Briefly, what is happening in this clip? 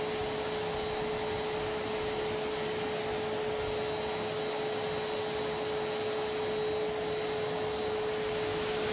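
Rowenta stainless-steel drum vacuum cleaner running steadily, a constant rush of suction with a steady motor whine.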